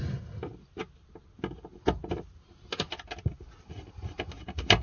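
Hands fitting a plastic wall socket panel back into place: a run of irregular sharp clicks, taps and knocks of plastic against the wood panel.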